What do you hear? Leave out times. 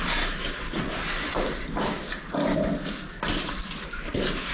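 Hands kneading bread dough in a wide metal basin: soft pressing and squelching with irregular knocks of the pan.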